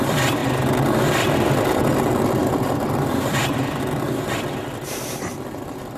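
A low, rumbling drone with a few brief whooshing swells, fading steadily.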